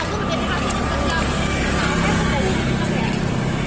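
Street noise: a motor scooter's engine rumbling past, growing louder in the second half, with the voices of passers-by in the background.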